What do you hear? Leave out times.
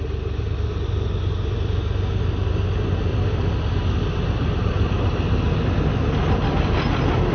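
TU2 narrow-gauge diesel locomotive pulling away with a passenger train, its engine running under load and growing loudest as it passes close by. After it passes, the engine sound eases off and the coaches roll by with their wheels clicking over the rails.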